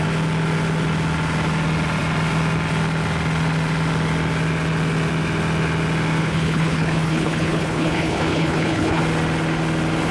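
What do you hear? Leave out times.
Piper J-3 Cub's four-cylinder air-cooled engine and propeller running steadily at takeoff and climb power, heard from inside the small cabin as a continuous drone.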